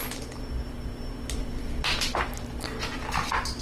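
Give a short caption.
Unboxing handling sounds: scattered light clicks, taps and rustles as a mini fluid tripod head and its pan handle are taken out of a foam-lined cardboard box and set down on a wooden floor.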